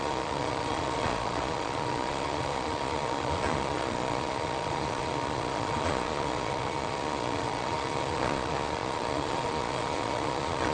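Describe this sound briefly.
Two-layer blown film plant running.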